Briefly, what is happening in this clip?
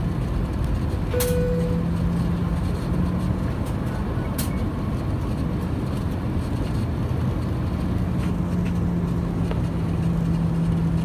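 Steady roar of cabin noise inside an Airbus A319 airliner descending on approach, from its engines and the airflow over the fuselage. A low hum comes and goes, and there are a few faint clicks.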